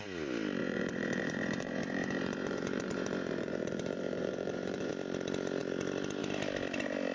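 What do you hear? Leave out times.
Ported Husqvarna 394XP two-stroke chainsaw cutting through a dry, seasoned lodgepole pine log at high revs, its engine note dipping briefly now and then as the chain bites.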